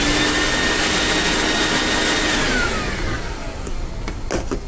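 Vacuum cleaner running with a steady motor whine and rush of air, then switched off about two and a half seconds in, its pitch falling as the motor winds down. A single sharp click comes near the end.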